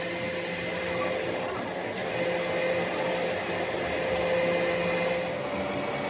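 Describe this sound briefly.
Metalworking machine running steadily, a motor's whine with several held tones over a noisy hiss.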